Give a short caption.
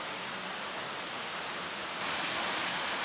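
Small waterfall pouring off a rock ledge and splashing into a shallow pool.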